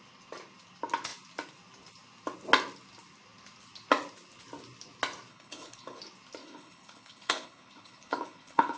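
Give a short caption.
A metal spatula scrapes and clacks against an aluminium wok while pork pieces fry with a faint sizzle.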